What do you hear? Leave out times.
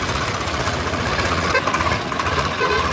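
Swaraj 735 XT tractor's three-cylinder diesel engine running as the tractor is driven.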